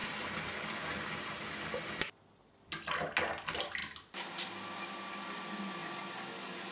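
Kitchen tap running steadily into a sink, then, after a brief cut to silence, stainless steel pots and pans being handled and washed, clinking and clattering, with two loud clanks near the end.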